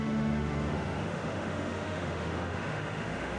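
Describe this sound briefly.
Land Rover 4x4 engines straining under full load in first gear low range, pulling against a tractor's drawbar while the tyres spin in loose sand. The engine note holds steady.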